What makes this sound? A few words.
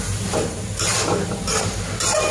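stirring spatula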